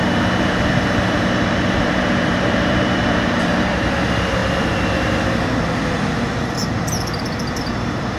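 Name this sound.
crane engine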